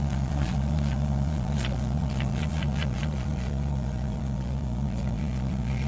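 Mini excavator's diesel engine running steadily, with a run of short clicks and rattles as its bucket presses down loose earth and stones.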